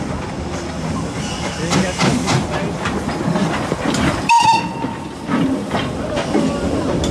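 Steam locomotive whistle giving one short, sharp toot about four and a half seconds in. A few metallic knocks come earlier, with voices murmuring in the background.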